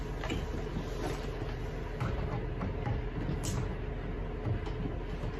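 Handling noise from working on hair: a few scattered light clicks and taps over a low steady hum.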